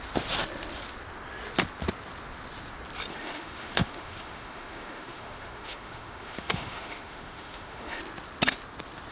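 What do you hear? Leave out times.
A short-handled digging tool chopping and scraping into forest soil while a hole is dug out, about eight sharp strikes at uneven intervals with gritty scraping of dirt between them.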